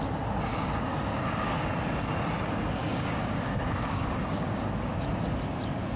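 Steady low rumble of the tugboats' and container ship's engines working across the harbour, with a single dull thump about three and a half seconds in.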